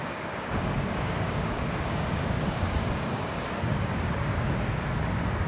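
Steady wash of breaking ocean surf, with wind buffeting the microphone as a low rumble that picks up about half a second in.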